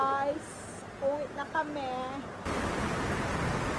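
Heavy rain pouring down steadily, coming in abruptly about two and a half seconds in after a cut. Before it there are short, high-pitched vocal sounds.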